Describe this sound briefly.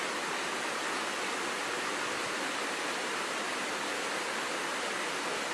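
Waterfall.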